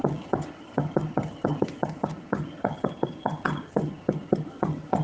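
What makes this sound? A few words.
tapping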